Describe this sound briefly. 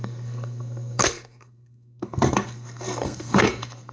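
A cardboard shipping box handled and picked open by hand: fingernails scratching at the tape and flap, and the box knocking and sliding on a tabletop, in a series of sharp clicks and scrapes.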